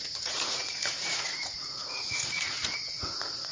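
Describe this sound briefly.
Steady high-pitched drone of forest insects, with several short rustles of leaves and branches and scattered sharp twig snaps as someone moves through the tree.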